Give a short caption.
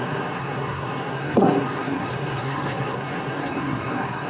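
Scattered light clicks and knocks of handling over a steady low hum.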